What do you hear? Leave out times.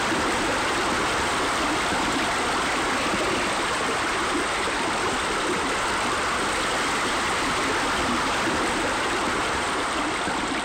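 Steady, loud rush of running water, like a waterfall or a spa spilling over into a pool.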